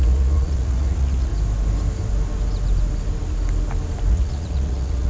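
Low rumble of wind on the microphone, with a few faint, short high bird chirps around the middle.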